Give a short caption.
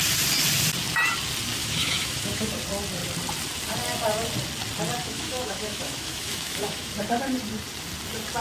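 Spice paste frying and sizzling in a steel kadhai, with a steel ladle scraping and clicking against the pan as it is stirred.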